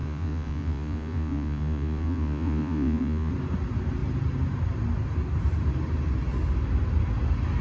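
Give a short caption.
Steady low mechanical rumble of body-shop background noise, with a few shifting low hums.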